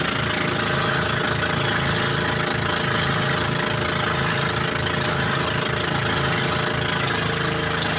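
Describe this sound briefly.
Motorized bangka's engine running steadily at cruising speed, a constant drone that does not change.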